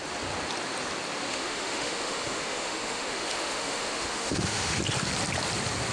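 Steady rushing of a wide mountain river flowing over a pebble bed. From about four and a half seconds in, low buffeting on the microphone comes in gusts.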